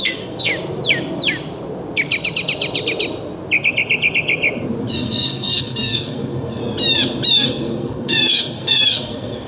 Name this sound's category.
Soundscapes > Nature